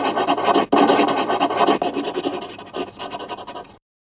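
A marker pen scratching across a drawing surface in quick short strokes. There is a brief break about a second in, and the scratching thins out over the last second before stopping.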